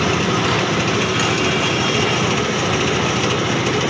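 Steady mechanical running noise at an even level, with no breaks or single impacts.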